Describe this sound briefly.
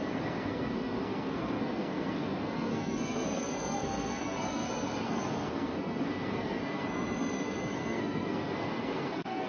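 E2-series Shinkansen train running into an underground station platform and slowing to a stop, with a steady high whine over the train's running noise.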